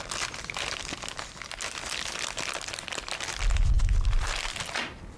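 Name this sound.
handling noise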